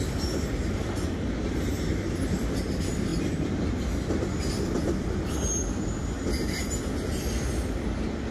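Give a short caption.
Freight train of autorack cars rolling past: a steady, loud rumble of steel wheels on the rails, with short high-pitched wheel squeals now and then.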